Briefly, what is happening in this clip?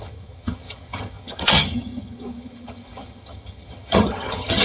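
An oven and a metal baking tray being handled.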